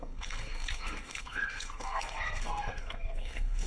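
Close-miked wet eating sounds: a person chewing with sticky lip smacks while tearing apart sauce-coated food with plastic-gloved hands. Many short, sharp clicks come one after another.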